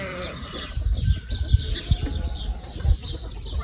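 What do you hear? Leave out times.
Farmyard animal calls.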